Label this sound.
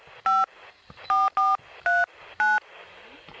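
telephone dialing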